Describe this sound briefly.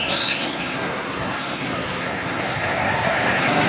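Road traffic.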